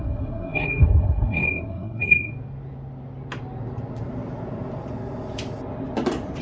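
Samsung wall-mounted air conditioner indoor unit beeping three times as it takes commands from its remote, over the steady low hum of its fan running after a full cleaning and new fan motor bearings. A low thump comes with the beeps, and soft clicks follow in the second half.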